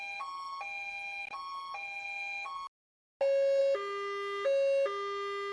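Two edited versions of a two-tone ambulance siren. The first alternates between a higher and a lower note, each held about half a second, and cuts off about three seconds in. After a short gap, a louder, lower-pitched version alternates at about the same pace.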